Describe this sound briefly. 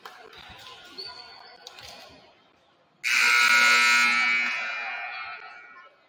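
Gymnasium scoreboard horn.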